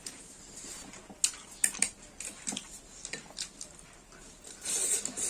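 Close-miked mukbang eating of wild olives (heiyai): scattered sharp clicks and smacks from chewing and from a spoon in a glass bowl, several close together about two seconds in, and a short burst of chewing noise near the end.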